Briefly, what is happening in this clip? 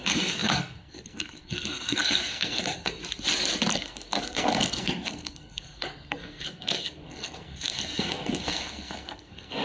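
A parcel's packaging being handled and torn open by hand: irregular crinkling and tearing with scattered sharp crackles.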